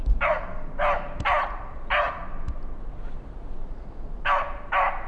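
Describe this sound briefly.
Beagles baying on a rabbit's trail.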